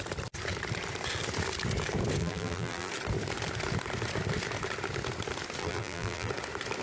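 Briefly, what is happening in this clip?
Long-distance skate blades scraping and hissing over clear black ice, a steady crackly hiss.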